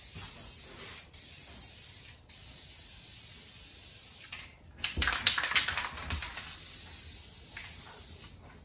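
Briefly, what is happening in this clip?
Aerosol spray can of primer hissing as it is sprayed, in long passes.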